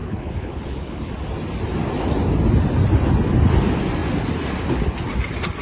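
Surf breaking and washing up the beach, swelling loudest midway, with wind buffeting the microphone. A few sharp clicks near the end.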